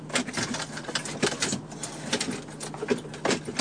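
Irregular plastic clicks, taps and rattles of a Uconnect 8.4-inch screen unit and its wiring harnesses being handled and pushed into the dashboard opening, with a sharper click near the end.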